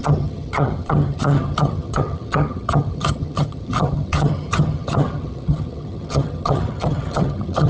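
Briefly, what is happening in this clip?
Chef's knife chopping celery on a wooden cutting board.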